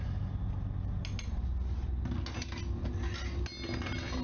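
A metal ladle and lid clinking against a large stainless steel stockpot: a few sharp clinks about a second in, and more around three seconds in, the last ringing briefly. A steady low hum of the boat's engine runs underneath.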